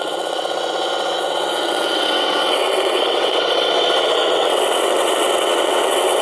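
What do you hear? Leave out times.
Simulated truck engine from an RC sound system in a Tamiya KongHead 6x6 model truck.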